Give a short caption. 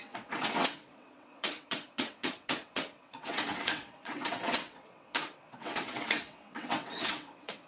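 Burroughs Class 8 portable adding machine being worked: keys and function buttons pressed and the crank handle pulled, giving runs of sharp clacks and clattering from the key, adding and printing mechanism. The machine runs freely now that its stuck total lever has been cleaned and oiled.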